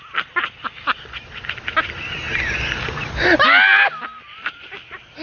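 A man lets out a short, loud yell about three and a half seconds in. Before it come scattered knocks and rustling from the two men grappling.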